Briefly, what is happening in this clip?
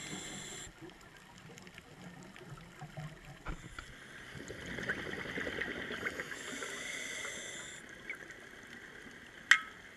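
Underwater sound from a diver's camera.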